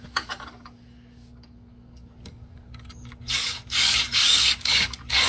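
Cordless drill driving a self-tapping screw through a radiator mounting bracket with no pilot hole, running in five or six short spurts that start about three and a half seconds in.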